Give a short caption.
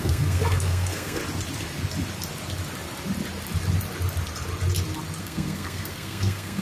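Rain falling on wet ground, a steady hiss with scattered sharp drop clicks.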